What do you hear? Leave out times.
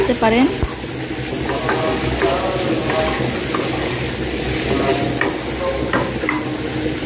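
Wooden spatula stirring vegetables and shrimp in a nonstick frying pan, with a steady sizzle of frying and a few sharp taps and scrapes of the spatula against the pan.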